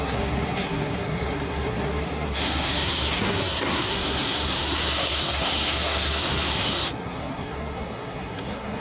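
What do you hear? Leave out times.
Restaurant kitchen noise.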